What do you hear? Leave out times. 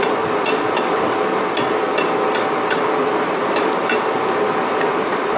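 Silicone-coated whisk stirring a thick sauce in a nonstick saucepan, ticking against the pan at irregular moments, over the steady hum and high whine of an induction cooktop.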